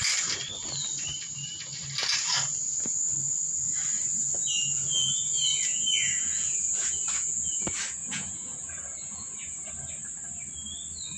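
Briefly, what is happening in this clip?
A steady high-pitched insect drone.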